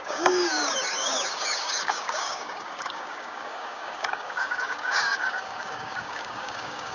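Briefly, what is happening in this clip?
Water rushing and splashing past the hulls and foil of a Mini40 radio-controlled hydrofoil multihull, picked up by a camera on board, with scattered small ticks and knocks.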